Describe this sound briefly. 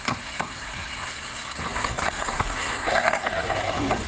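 Seafood frying in hot oil in a pan, a steady sizzle, with a few knocks of the utensil against the pan early on and stirring sounds.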